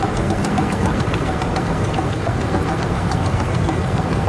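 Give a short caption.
Hydraulic fluid dripping and trickling from a backhoe's opened hydraulic filter housing into a plastic bucket: a fast, irregular patter of drops over a steady trickle.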